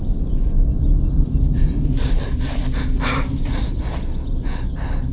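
A person breathing hard in quick gasping breaths, over a steady low rumble.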